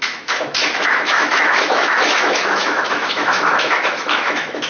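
Audience applauding: many hands clapping, starting at once and tailing off near the end.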